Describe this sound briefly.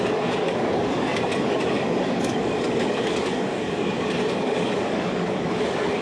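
Union Pacific Big Boy 4014's steam whistle blowing a long chord as the train passes.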